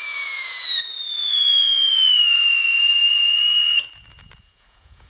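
A 50 mm firework fountain whistling as it sprays sparks. It is a loud, shrill whistle that slides down in pitch, stutters about a second in, then levels off and cuts out suddenly near four seconds in. A few faint crackles follow.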